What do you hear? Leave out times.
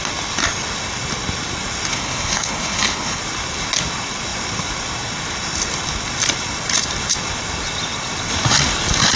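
A knife blade scraping birch bark into fine tinder, in quick repeated strokes. A few scattered light scrapes come first.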